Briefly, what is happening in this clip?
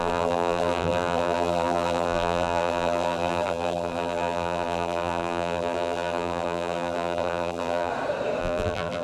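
Steady loud mechanical roar of kitchen equipment, like a running exhaust fan and gas burner.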